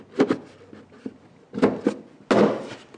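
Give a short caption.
Plastic battery compartment cover of a 2013 Chevy Malibu being pushed and knocked down into its housing.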